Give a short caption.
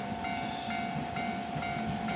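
Japanese level-crossing alarm bell ringing in a steady repeated rhythm.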